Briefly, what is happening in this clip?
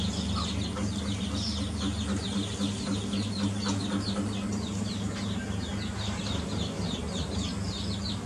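A brood of young chicks peeping continually around a foraging hen, many short high chirps overlapping.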